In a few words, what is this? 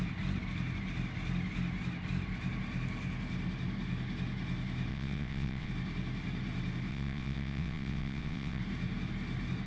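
motorcycle engine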